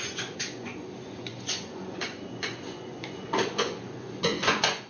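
Small household objects knocking and clicking as they are picked up, wiped with a cloth and set back down on a wooden cabinet top during dusting, with a louder cluster of knocks near the end.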